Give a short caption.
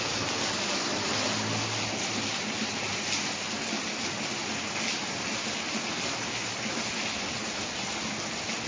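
Steady rain falling on a wet concrete yard and puddles, an even hiss of drops.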